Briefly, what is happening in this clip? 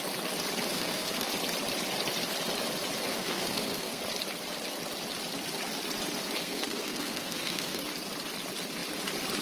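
Heavy rain falling steadily on a wet concrete yard: a dense, even hiss of drops and splashing.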